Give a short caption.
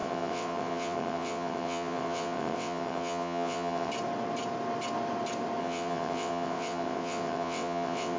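Giddings & Lewis horizontal boring mill running with a steady whine while a boring bar back-faces the edge of a machine way.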